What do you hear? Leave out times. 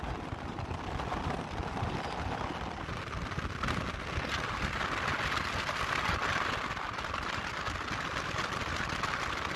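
Road and wind noise of a pickup truck driving at highway speed, heard from inside the cab: a steady rush with a low rumble.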